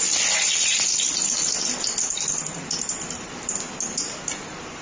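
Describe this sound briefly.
Tempering of whole spices and chopped onion hitting hot oil in a pan.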